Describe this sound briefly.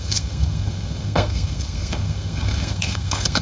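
Handling noise from a paper template and a small wooden block.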